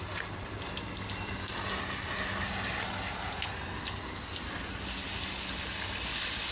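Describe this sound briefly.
Water spraying or running from a hose, an even hiss with many small crackles and ticks, over a steady low hum that breaks off now and then.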